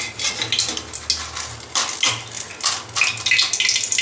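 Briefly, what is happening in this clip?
Wire-mesh skimmer scraping and clinking irregularly against a metal kadhai as fried potato chips are scooped out of hot oil, with oil draining and dripping back into the pan.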